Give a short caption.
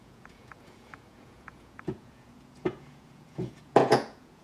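Card stock being handled on a cutting mat: soft paper rustles and light taps.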